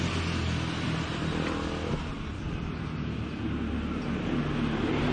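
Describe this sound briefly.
Motor vehicles passing close by on a street.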